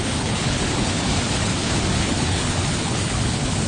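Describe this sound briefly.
White water of a waterfall cascade rushing over boulders.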